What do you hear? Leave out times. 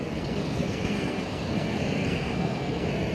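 A freight train of telescopic-hood wagons behind an ET22 electric locomotive rolls past at close range in a loud, steady rumble of wheels on rail.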